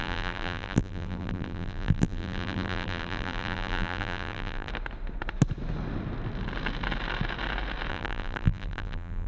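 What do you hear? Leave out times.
Heron PSP 1-22 category F2 fireworks battery firing: a quick, irregular run of sharp reports from launching shots and bursting stars over a continuous noisy crackle, with no gaps.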